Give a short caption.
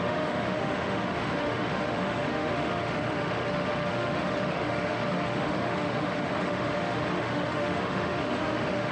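Axelson 14 x 30 heavy geared-head lathe running, its headstock gears giving a steady whine over the machine noise.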